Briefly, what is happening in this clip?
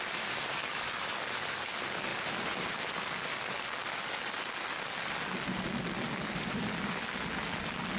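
Heavy rain falling steadily on the ground and hard surfaces, a dense, even hiss.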